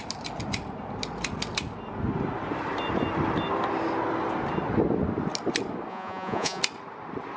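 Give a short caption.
Car being refuelled at a gas pump.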